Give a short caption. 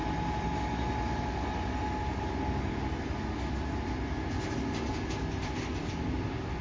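EWS Class 66 diesel locomotive idling with a steady hum.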